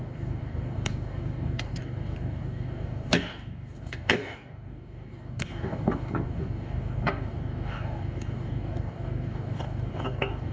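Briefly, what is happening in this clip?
Yanmar B37 mini excavator's diesel engine idling.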